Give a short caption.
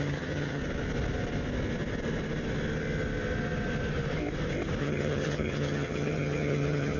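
Modified two-stroke Kawasaki Ninja RR 150 single running at a steady cruise with wind noise.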